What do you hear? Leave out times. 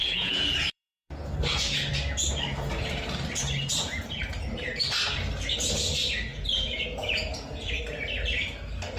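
Cockatiels in a nest box, parents and young chicks, chirping and squawking in a dense, high chatter.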